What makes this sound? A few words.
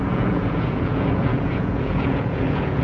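propeller aircraft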